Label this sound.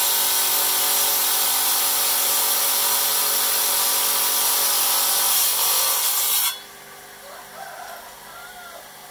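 stone saw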